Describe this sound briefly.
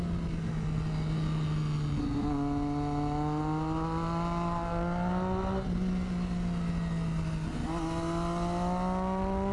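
Sport bike engine heard from on board, its note climbing under throttle and falling away through the curves, with sudden pitch jumps at gear changes several times. Wind rushes over the microphone underneath.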